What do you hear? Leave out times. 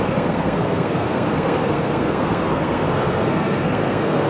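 Steady, muffled airport rumble and hiss heard from behind terminal glass, with no distinct events.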